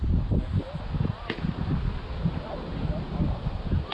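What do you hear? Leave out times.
Outdoor ballfield sound of distant players' voices, with low rumbling gusts on the microphone and a few sharp clicks.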